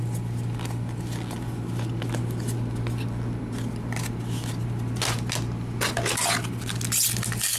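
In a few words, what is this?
card pack wrapper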